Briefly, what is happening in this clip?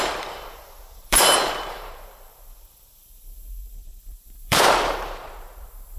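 A custom Glock 17 Gen 3 9mm pistol firing about two dozen shots at a steel target, with the plate clanging.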